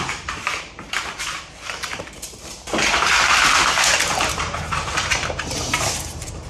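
Stiff-soled cycling shoes clicking and scuffing on a tiled floor. About three seconds in, a louder rustling rush lasts a couple of seconds, then dies away.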